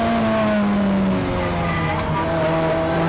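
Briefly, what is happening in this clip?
Lotus race car's four-cylinder engine, heard from inside the cockpit at high revs: the pitch climbs slowly as the car pulls through the gears and drops sharply at each shift.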